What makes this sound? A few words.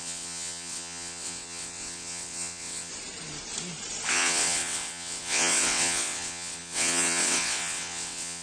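rotary hammer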